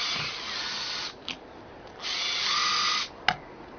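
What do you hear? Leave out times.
Cordless drill driving screws through a foam expansion strip into the wall.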